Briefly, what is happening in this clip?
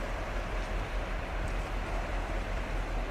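Low, steady rumble of a ship under way.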